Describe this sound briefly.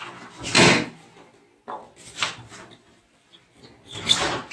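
Scraping, rubbing and clicking as the tub's transit bolts are worked loose from the back of an LG front-load washing machine with a hand tool, unlocking the drum. It comes in short irregular bouts.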